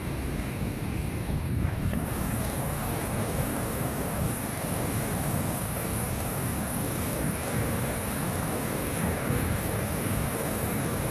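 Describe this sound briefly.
Water gushing and churning as it is released through a dam's outlet gates: a loud, steady rushing.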